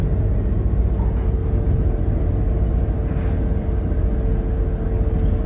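Twin diesel engines of a Fleming 85 motor yacht running steadily underway, heard as a deep, even rumble inside the pilothouse, with a faint steady hum above it.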